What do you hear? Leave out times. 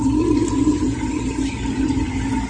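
Water running from a tap into a sink partly full of water, a steady splashing and gurgling.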